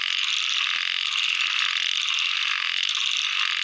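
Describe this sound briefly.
A dense chorus of small calling animals, a continuous high, rattling drone.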